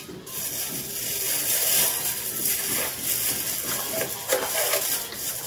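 A soft bread bun torn apart by hand: a crackly, rustling tearing of crust and crumb that fades near the end.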